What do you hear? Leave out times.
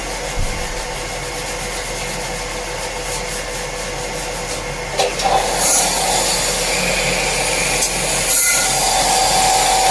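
Power sander running steadily on the bilge surface.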